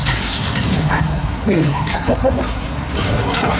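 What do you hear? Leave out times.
Chickens clucking faintly, with a few short calls.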